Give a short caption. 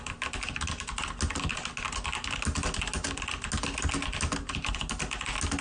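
Typing on a Logitech G413 mechanical keyboard with Romer-G switches: a fast, steady run of keystroke clicks.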